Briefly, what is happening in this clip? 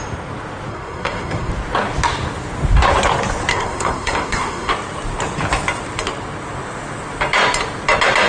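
A spatula stirring and scraping chopped fennel in a small stainless steel saucepan.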